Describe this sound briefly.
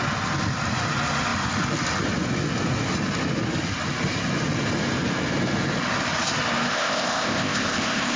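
New Holland TM140 tractor running with its Shelbourne arm-mounted flail head spinning and cutting roadside grass.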